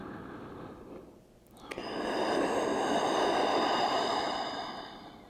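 A woman's deep cleansing breath: an inhale tailing off in the first second, then about two seconds in a long, audible exhale, a breathy sigh lasting about three seconds before fading out.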